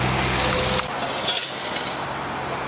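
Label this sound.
vehicle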